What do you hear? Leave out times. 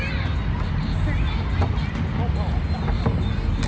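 Outdoor park ambience: a steady low rumble with faint bird chirps and soft, indistinct voices, all at an even level.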